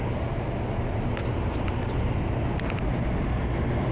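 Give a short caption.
Carrier 90% condensing gas furnace running: a steady low hum and rush of air from its blower and burner, with a few faint ticks.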